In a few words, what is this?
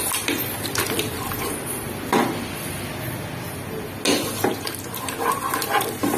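spatula on pot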